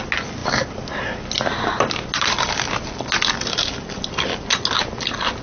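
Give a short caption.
Biting into and chewing crispy deep-fried chicken (BBQ Golden Olive).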